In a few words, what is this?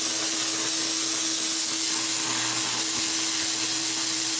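Tesla coil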